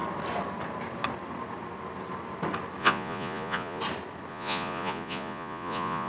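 Irregular light clicks and taps, a few every second, over a faint steady hum.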